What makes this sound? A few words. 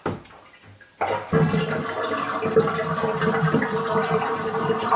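bathtub drain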